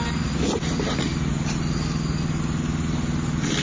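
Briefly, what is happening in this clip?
Outdoor ambience: a steady, high-pitched insect trill over a low hum.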